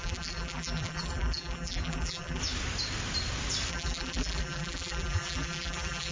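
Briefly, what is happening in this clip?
Outdoor background with a steady low rumble and a bird chirping repeatedly in quick bouts of short high calls.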